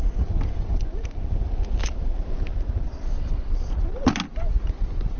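Wind buffeting the microphone as a loud, steady low rumble, with a couple of sharp clicks about two and four seconds in.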